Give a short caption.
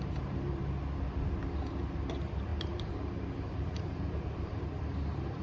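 A handful of light metallic clicks and clinks from a spanner and small parts as a motorcycle's oil filter cover is worked loose and removed, over a steady mechanical hum.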